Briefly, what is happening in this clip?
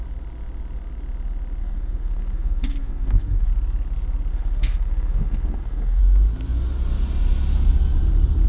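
Steady low rumble of a car's engine and tyres heard from inside the cabin while driving slowly, with scattered short clicks and rattles.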